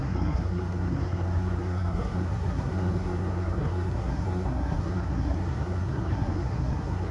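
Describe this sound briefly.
Steady low engine hum: a constant drone with several held tones above it, unchanging in pitch and level.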